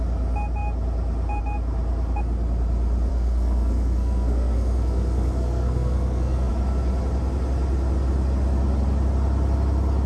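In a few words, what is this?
truck cab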